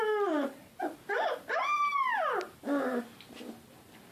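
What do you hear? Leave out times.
Young goldador puppy whining and crying.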